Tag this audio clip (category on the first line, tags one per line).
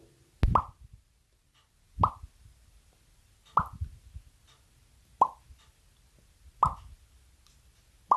Sound effects > Human sounds and actions
popping
lips
lip